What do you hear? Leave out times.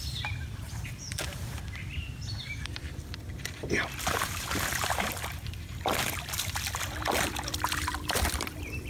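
Low wind rumble on the microphone.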